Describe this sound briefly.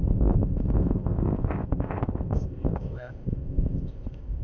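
Footsteps on a steel-grating staircase: a quick, irregular run of knocks and clanks, with a low rumble under them.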